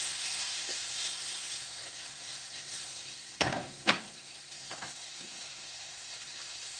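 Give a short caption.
Chicken and vegetable stir-fry sizzling in a frying pan as the pan is shaken and tossed.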